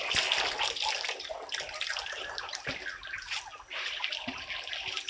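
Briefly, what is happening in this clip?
Water splashing and trickling as elephants draw it up and squirt it with their trunks while drinking.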